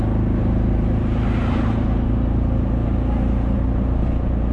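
A motor vehicle's engine running steadily up close, a loud, even low hum with road or wind noise over it.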